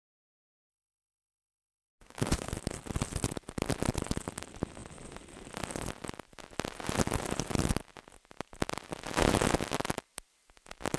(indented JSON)
{
  "title": "Walking Holme Crackle",
  "date": "2011-04-19 02:31:00",
  "description": "Hanging a hydrophone in the jet of water.",
  "latitude": "53.56",
  "longitude": "-1.83",
  "altitude": "221",
  "timezone": "Europe/London"
}